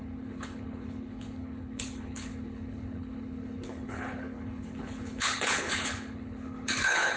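Sheet-metal duct panel being worked by hand: a few light clicks and taps as a hand bending bar is set and an edge folded, then the thin sheet rattling and flexing twice, louder the second time, as it is moved. A steady low hum runs underneath.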